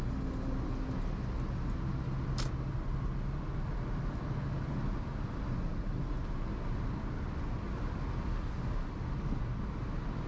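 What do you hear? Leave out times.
Maruti Suzuki Swift Dzire car driving: a steady low rumble of engine and road noise.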